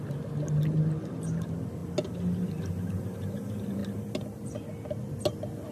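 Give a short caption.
Metal spoon stirring flour and water into a paste in a ceramic bowl, clinking and scraping against the bowl in irregular light ticks.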